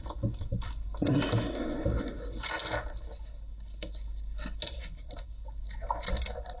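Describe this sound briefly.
Hands handling a pair of plastic headphones and working at the headband hinge with a small screwdriver: many small clicks, taps and rattles.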